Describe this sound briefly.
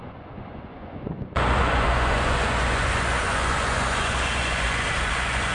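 Tu-22M3 bomber's two turbofan jet engines at takeoff power as it rolls down the runway.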